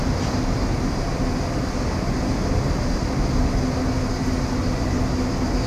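A steady low mechanical drone with a faint constant hum, like a running engine or machine. A short falling whistle comes near the end.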